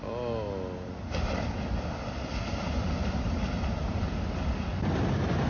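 Ocean surf breaking on the beach, heard as a steady rushing noise mixed with wind on the phone microphone. It jumps louder about four and a half seconds in. Near the start there is a brief wavering cry.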